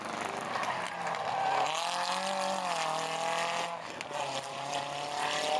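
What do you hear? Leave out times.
Renault 8 race car's rear-mounted four-cylinder engine revving hard as it passes close through a corner.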